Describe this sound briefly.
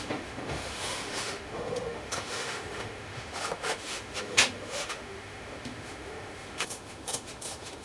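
Hand scissors cutting through thin cardboard: a run of short, irregular snips and crunches, with the cardboard rubbing and being handled.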